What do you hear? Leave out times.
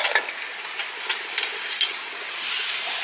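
Light clinks and short clatters of cookware and utensils being handled, in a few scattered groups of sharp knocks.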